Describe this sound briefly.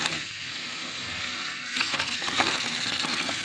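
Small electric motors of battery-powered plastic toy trains whirring, with a busy rattle of plastic gears and wheels on plastic track.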